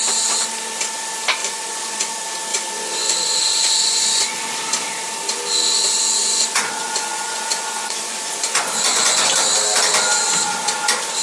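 Sawmill machinery running with a steady hum, broken by short high-pitched motor whines of about a second each, five times, as the hoist shifts a large log. Scattered knocks and clanks of the log and rigging, busiest in the second half.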